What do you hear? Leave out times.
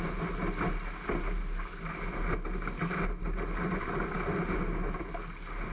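Water rushing along the hull of a Cherub 12 ft skiff sailing fast downwind, mixed with wind buffeting the camera microphone. A steady, muffled rush with a low rumble, swelling and easing a little.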